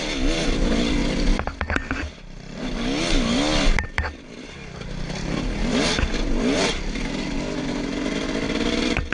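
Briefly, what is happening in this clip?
Dirt bike engine revving up and down as it is ridden.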